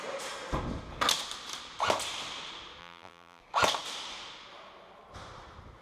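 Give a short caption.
Airsoft guns firing single shots in a hard-walled room.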